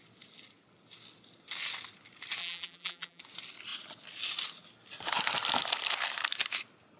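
Clear plastic packaging bag crinkling and rustling as it is handled, in a few short bursts, then a longer, louder stretch of crinkling about five seconds in.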